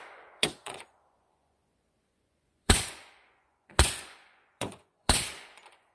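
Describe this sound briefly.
A Glock 20 10mm pistol with a SilencerCo Hybrid 46 suppressor fires subsonic 200-grain full metal jacket rounds.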